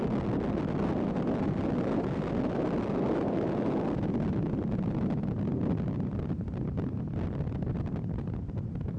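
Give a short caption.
Wind buffeting the camcorder's microphone.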